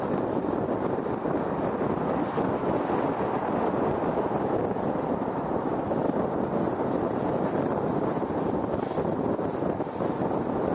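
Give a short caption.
Steady road noise of a car cruising at highway speed: tyres rolling on concrete pavement and rushing wind, even throughout.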